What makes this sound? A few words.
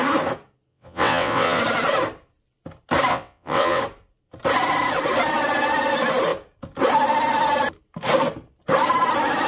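power drill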